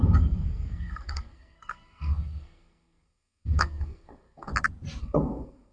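Irregular clicks and dull knocks in short clusters, from a stylus tapping and dragging on an interactive smart-board screen, mixed with footsteps on the floor.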